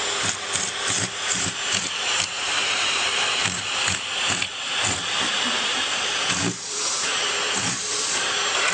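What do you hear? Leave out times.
Vacuum cleaner running steadily, its hose nozzle held against a cat's fur.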